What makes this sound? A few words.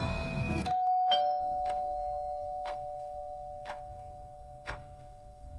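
doorbell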